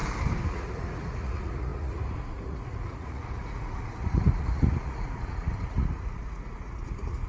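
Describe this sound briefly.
Irizar intercity coach driving past and pulling away.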